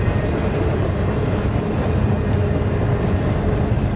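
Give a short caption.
Double-stack container train's well cars rolling past at close range: a steady, loud rumble and clatter of steel wheels on the rails.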